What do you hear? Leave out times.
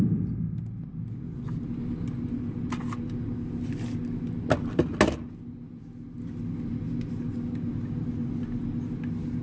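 AR-15 pistol fired in rapid strings through a Fostech Echo binary trigger, which fires on both the pull and the release, echoing in an indoor range.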